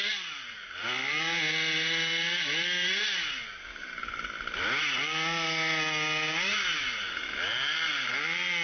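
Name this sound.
chainsaw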